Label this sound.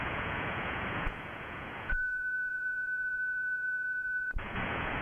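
radio receiver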